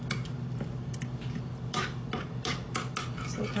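A spoon stirring a thick, wet mixture of pumpkin purée, milk and seeds in a bowl, clicking and tapping against the bowl in irregular strokes.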